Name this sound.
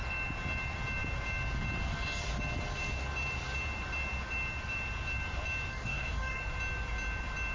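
train horn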